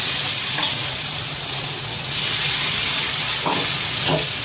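Ragi dosa batter sizzling as it is ladled onto a hot, oiled non-stick tawa, a steady frying hiss. A few faint clicks come from the steel ladle touching the pan, about a second in and again near the end.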